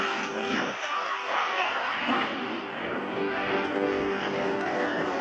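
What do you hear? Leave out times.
Jet engines of Alpha Jet display aircraft passing overhead in formation: a steady rushing noise that swells and fades as they pass.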